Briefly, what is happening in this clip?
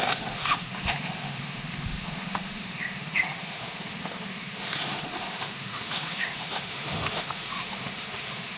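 Young cattle eating feed out of a plastic bucket: faint, irregular crunching, snuffling and knocks as their muzzles work in the bucket.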